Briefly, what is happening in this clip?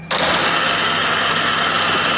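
Deckel FP 3 NC milling machine: a low steady hum.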